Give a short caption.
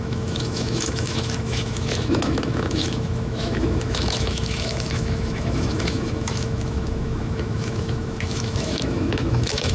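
Wire stripper cutting and pulling the plastic insulation off thin yellow wires, with gloved hands handling the wire bundle: faint scattered clicks and crinkles, a few of them louder.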